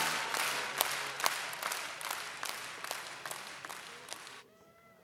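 Tail of an outro sting fading out: a held chord dies away within the first half-second, then faint clicks, about two or three a second over a hiss, fade to near silence a little before the end.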